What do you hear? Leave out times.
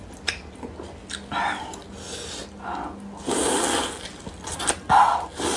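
A person slurping soupy rice noodles.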